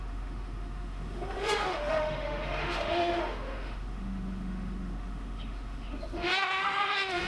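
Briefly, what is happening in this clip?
A vehicle engine idling steadily, a constant hum of several steady tones.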